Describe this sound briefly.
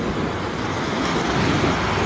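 Sea waves breaking and washing up the shore.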